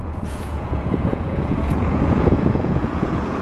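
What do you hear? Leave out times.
Diesel city bus running, with a steady low rumble, as a passenger climbs off, mixed with many short knocks and rustles of the camera being carried.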